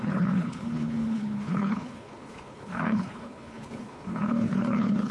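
American bison bellowing: a series of deep, rough bellows, one after another.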